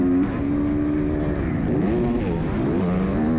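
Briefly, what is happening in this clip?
Four-stroke single-cylinder engine of a 2023 KTM 250 SX-F motocross bike at racing pace, revving up and falling back over and over as the rider goes through the gears and rolls off the throttle.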